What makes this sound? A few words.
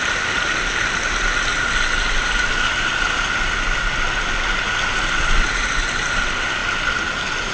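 stream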